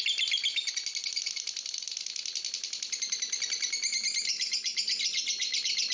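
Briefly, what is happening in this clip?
Lovebird ngekek: a long, unbroken run of rapid, high-pitched chattering trills with no pauses.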